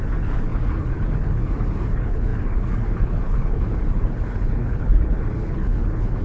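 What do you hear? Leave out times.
Small motor-driven log splitter running, a steady low drone, with its wedge splitting logs fed against it by hand.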